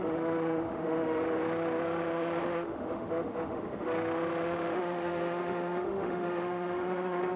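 Sport motorcycle engine at high revs, heard from on board during an ice race. It eases off about three seconds in, then comes back on the throttle with the revs slowly climbing.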